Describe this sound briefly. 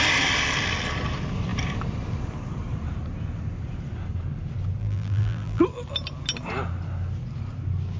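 Hummer H2's V8 engine idling steadily.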